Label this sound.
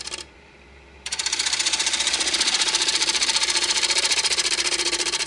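wood lathe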